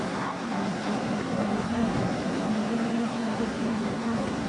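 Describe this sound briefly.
Steady rushing outdoor noise with a low steady hum beneath it, as from wind and a running motor, while faint voices come and go in the background.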